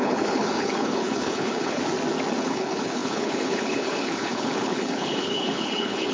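Coated fish pieces deep-frying in a large iron kadai of hot oil, with a steady sizzle over constant street noise. A faint high beep comes in near the end.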